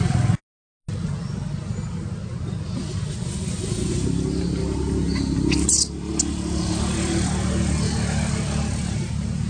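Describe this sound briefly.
Steady low rumble of vehicle traffic.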